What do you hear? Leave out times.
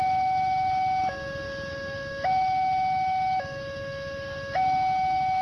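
Railway level-crossing warning alarm sounding from the loudspeaker on the signal pole.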